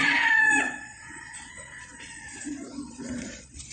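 A rooster crowing, its call ending about a second in, followed by quiet.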